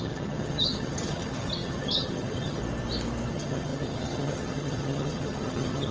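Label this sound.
lovebird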